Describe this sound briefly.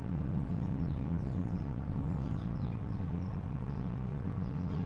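Steady low machine hum, with small birds chirping faintly throughout.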